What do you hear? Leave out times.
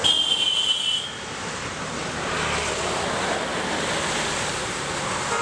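Highway traffic passing close by: lorries, motorcycles and a bus.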